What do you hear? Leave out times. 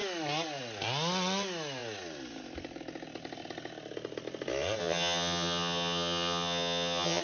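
Chainsaw revving again and again.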